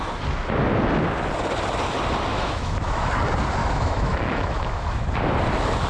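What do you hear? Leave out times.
Wind rushing over a helmet-mounted camera's microphone while skiing downhill, mixed with the scrape of skis sliding over packed, groomed snow. It is loud and steady, swelling and easing slightly with each turn.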